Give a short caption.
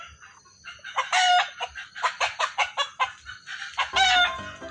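Free-range chickens clucking.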